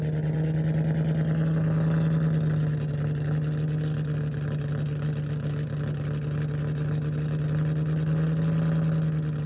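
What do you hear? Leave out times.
Ferrari 500 Mondial Series II's four-cylinder racing engine running at a steady speed on a stationary car.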